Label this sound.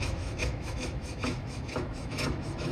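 wood paring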